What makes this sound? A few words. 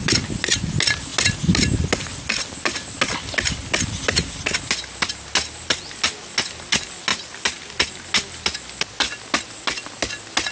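digging tool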